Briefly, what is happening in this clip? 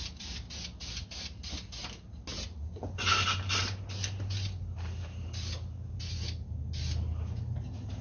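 Rattle can of black enamel spray paint sprayed in many short hissing bursts with brief pauses between.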